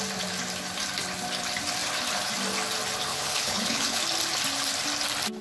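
Spice-marinated chicken pieces deep-frying in hot oil in a wok: a loud, steady sizzle that drops away sharply near the end.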